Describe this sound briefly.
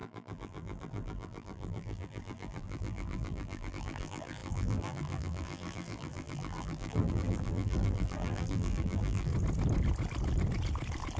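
Miniature model engine's small motor running steadily with a fast, even chugging pulse, driving a rubber-band belt to a toy water pump. Stretches of louder low rumble come and go over it.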